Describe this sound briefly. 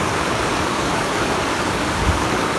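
Swollen river water rushing over rocks, a steady loud rush.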